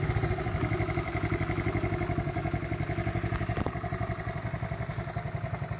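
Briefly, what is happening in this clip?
1982 Honda CT70 Mini Trail's small single-cylinder four-stroke engine idling steadily.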